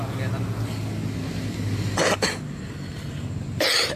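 A car engine idling with a steady low hum, and a person coughing twice, the first a double cough about two seconds in, the second near the end.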